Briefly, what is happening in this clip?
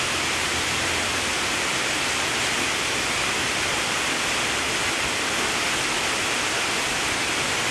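Heavy rain pouring down steadily in a thunderstorm, a dense unbroken hiss.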